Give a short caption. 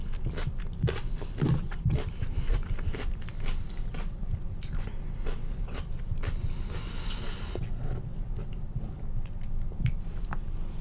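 Close-up chewing and crunching of a noodle salad with raw greens, a dense run of irregular wet crunches and mouth clicks.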